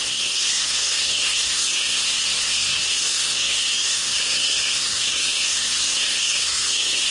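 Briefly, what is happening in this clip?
Small DC gear motors of a home-built colour-sensor robot car running as it spins in place, the turning mode its sensor gives to green light.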